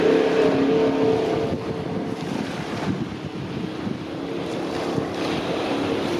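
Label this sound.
wind and waves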